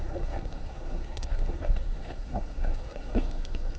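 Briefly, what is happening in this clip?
Underwater sound picked up by a GoPro in its waterproof housing: a muffled wash of moving water with scattered sharp clicks and crackles.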